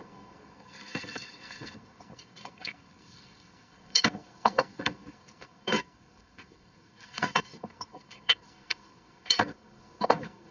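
Frying pans and a utensil clinking and knocking on a gas hob's pan supports: a string of light, separate clicks and taps, with a couple of half-second scrapes.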